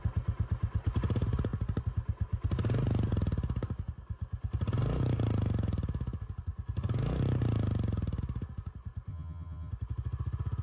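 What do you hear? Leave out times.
Royal Enfield Bullet 350's single-cylinder engine heard through its stock silencer, idling with an even 'dug dug' thump.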